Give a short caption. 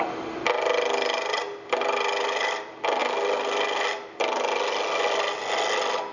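Spindle roughing gouge cutting a spinning square burl blank on a wood lathe, roughing it to round: about eight loud scraping, rasping passes with short breaks, over a steady motor hum.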